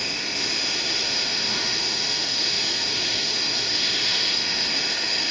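Handheld gas torch burning with a steady hiss as its flame heats an aluminium bracket and bolt up to soldering temperature.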